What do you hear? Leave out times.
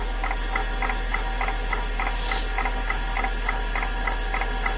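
Kalok KL343 Octagon IDE hard drive ticking in a rapid, even rhythm as its heads step across the disk during a surface scan for bad sectors, over a steady low hum.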